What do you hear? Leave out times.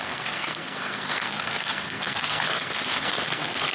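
Newspaper wrapping crumpling and crinkling as it is cut open and pulled off a plant, in dense, irregular crackles.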